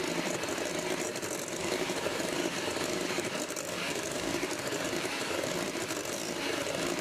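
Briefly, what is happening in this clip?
Electric hand mixer running steadily, its beaters churning a thick almond-flour batter in a stainless steel bowl.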